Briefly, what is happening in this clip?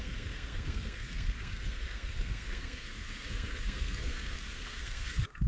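Wind rumbling on the microphone over a steady hiss.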